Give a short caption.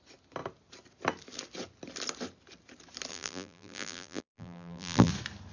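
Hands stretching, squeezing and tearing thick slime in a glass bowl: a run of sticky crackles and sharp pops as it pulls apart, loudest in the long middle stretch.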